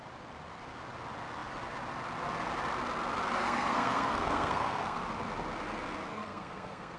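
A vehicle passing by: a steady rushing noise swells to a peak about halfway through and fades away again.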